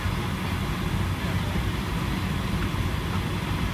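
Jet airliner's turbofan engines running at low taxi thrust, heard from inside the passenger cabin as a steady low rumble with an even hiss over it while the aircraft taxis.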